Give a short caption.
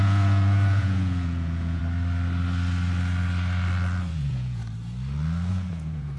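Arctic Cat Wildcat Trail XT 700's single-cylinder four-stroke engine running at high, steady revs as the side-by-side drives away across the snow, slowly fading.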